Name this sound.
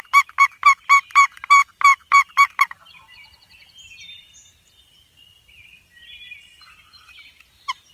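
turkey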